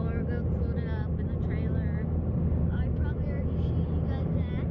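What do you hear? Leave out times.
Steady low drone of a pickup truck's engine and tyres heard from inside the cab while driving on the highway, with a voice over it.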